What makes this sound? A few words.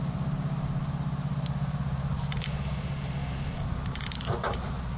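airplane engine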